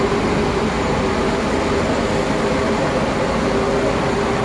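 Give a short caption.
Large bus engines running as buses drive slowly through the bus terminal.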